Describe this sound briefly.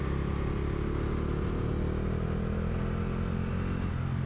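Motorcycle engine running under way, its pitch climbing under throttle and dropping back several times, as at gear changes and on and off the throttle through bends. Steady wind and road rush lies under it.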